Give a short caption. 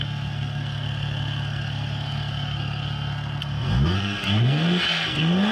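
Three-litre twin-turbo inline-six engine of a Toyota Supra idling steadily.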